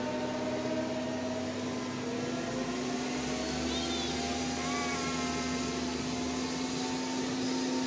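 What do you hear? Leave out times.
Open-air parking-lot tram running, its motor giving a loud steady hum.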